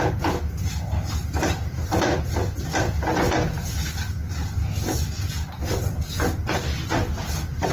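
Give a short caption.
Silicone spatula scraping and tapping against a nonstick kadhai while stirring a crumbly mix of wheat flour, semolina and gram flour roasting in ghee.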